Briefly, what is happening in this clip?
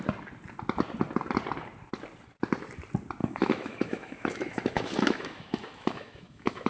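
Fireworks and firecrackers going off in a dense, continuous crackle of rapid sharp pops.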